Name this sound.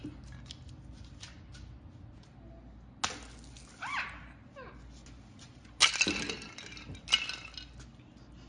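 water balloon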